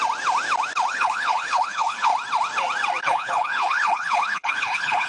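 Police car siren in fast yelp mode, its pitch sweeping up and down about four to five times a second, with a second, slower siren tone gliding underneath. The sound drops out for an instant about four seconds in.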